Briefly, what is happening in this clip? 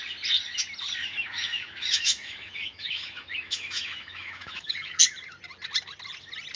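Budgerigars chirping almost without a break.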